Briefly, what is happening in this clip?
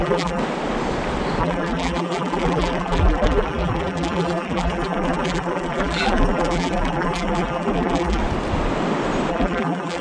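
Steady rushing of the Madison River's fast current past a rocky bank, an even wash of moving water, with a few brief low bumps.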